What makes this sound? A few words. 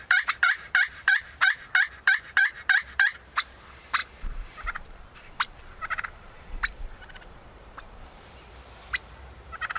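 wild turkey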